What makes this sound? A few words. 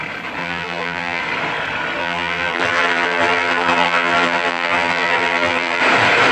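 radio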